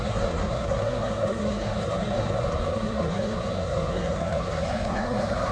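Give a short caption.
iFlight Nazgul 5 five-inch FPV quadcopter's brushless motors and propellers whining under throttle, with wind rush.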